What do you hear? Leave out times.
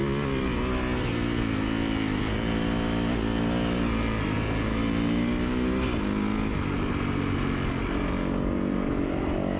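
A 450cc four-stroke single-cylinder dirt bike engine being ridden, its pitch rising and falling again and again as the throttle is opened and closed.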